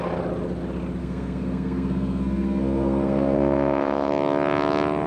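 North American SNJ-5 Texan's nine-cylinder Pratt & Whitney R-1340 radial engine and propeller during an aerobatic pass, growing louder and rising in pitch to a peak about three and a half to four and a half seconds in.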